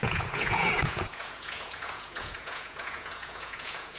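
Knocks and rustling picked up by a desk microphone as a person sits down at the desk. There is a sharp knock just after the start and a louder one about a second in, followed by faint room noise.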